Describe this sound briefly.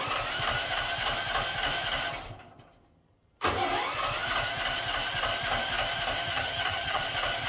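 Stanley petrol generator being cranked on its electric starter in about six separate attempts, each spinning up with a rising whine and a rapid pulsing, with short pauses between them. The engine turns over but does not catch and run.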